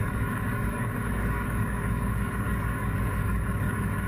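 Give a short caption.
Ultralight aircraft engine running, with wind rushing over a strut-mounted camera.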